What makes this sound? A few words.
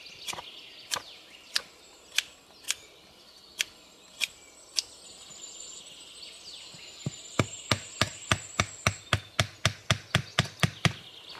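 knife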